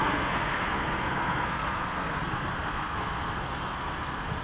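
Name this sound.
steam train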